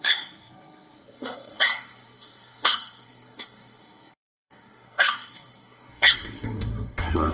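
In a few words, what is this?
puppy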